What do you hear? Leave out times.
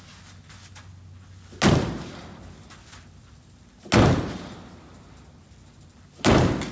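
Green weighted ball slammed against a plywood wall in a wall-slam drill.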